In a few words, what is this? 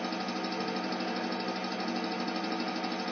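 hydraulic pump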